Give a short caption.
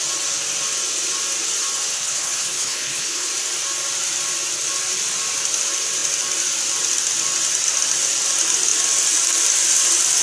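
N-gauge model electric train running along the track: a steady, high-pitched rushing whir of its motor and wheels.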